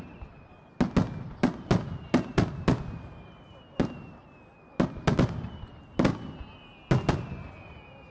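Starmine fireworks display: a rapid, irregular series of sharp aerial shell bursts, about fifteen in all, each trailing off in an echo. A faint high whistle falls slowly in pitch behind the bangs.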